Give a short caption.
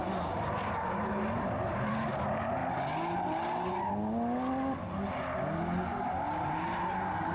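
Drift cars' engines revving hard, the pitch climbing and falling again and again as the throttle is worked through the slides, with tyres screeching under the cars.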